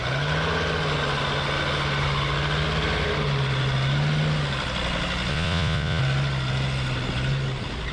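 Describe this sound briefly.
Jeep Grand Cherokee WJ 2.7 CRD diesel engine working at low speed as the SUV crawls over deep ruts on a dirt track, its revs rising and falling and getting louder as it comes closer.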